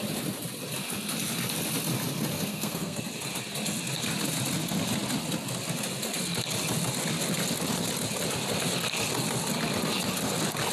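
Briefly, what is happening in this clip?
HO scale slot cars running on a plastic track: small electric motors whirring and gears and pickups rattling on the rails.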